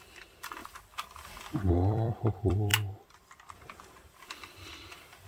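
Scattered light clicks and faint crinkling as a model car is handled and turned over amid bubble wrap in a cardboard box.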